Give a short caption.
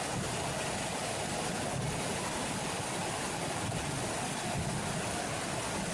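Large horizontal band sawmill ripping lengthwise through a giant log: the blade in the wood gives a steady hiss over the running machine.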